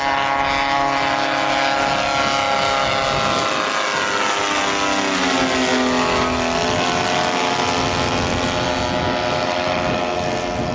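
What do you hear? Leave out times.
Two large-scale RC model planes' engines, a 60cc EME and a smaller 40cc, droning together in formation flight.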